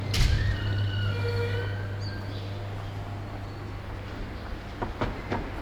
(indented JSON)
{
  "title": "Ascolto il tuo cuore, città. I listen to your heart, city. Several chapters **SCROLL DOWN FOR ALL RECORDINGS** - “Posting postcards, day 1 of phase 2, at the time of covid19” Soundwalk",
  "date": "2020-05-04 20:14:00",
  "description": "“Posting postcards, day 1 of phase 2, at the time of covid19” Soundwalk\nChapter LXVI of Ascolto il tuo cuore, città. I listen to your heart, city.\nMonday May 4th 2020. Walking to mailbox to post postcard, San Salvario district, fifty five days (but first day of Phase 2) of emergency disposition due to the epidemic of COVID19\nStart at 8:14 p.m. end at 8:34 A.m. duration of recording 20’39”\nThe entire path is associated with a synchronized GPS track recorded in the (kml, gpx, kmz) files downloadable here:",
  "latitude": "45.06",
  "longitude": "7.68",
  "altitude": "243",
  "timezone": "Europe/Rome"
}